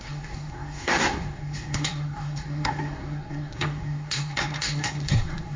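A steel saucepan set down with a knock on a gas hob's grate, followed by sharp clicks from the burner knob's igniter, coming in a quick run in the second half as the burner is lit.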